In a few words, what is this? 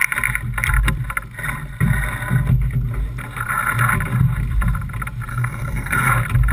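sailboat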